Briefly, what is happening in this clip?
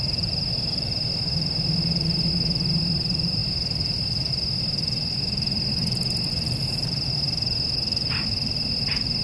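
A steady high-pitched tone.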